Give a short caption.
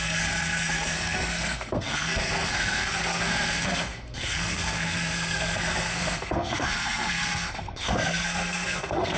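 Jabuti Edu educational robot's small geared drive motors whirring with a steady hum as it drives across a floor.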